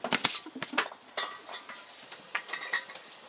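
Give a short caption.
Irregular clinks and knocks of dishes and utensils, some ringing briefly.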